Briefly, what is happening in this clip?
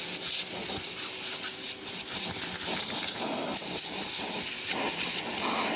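Vacuum cleaner running with its crevice tool sucking dust out of a vacuum's filters: a steady motor whine over the rush of air.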